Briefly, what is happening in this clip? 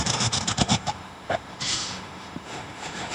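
Graphite pencil scratching faintly on paper as a curved line is drawn.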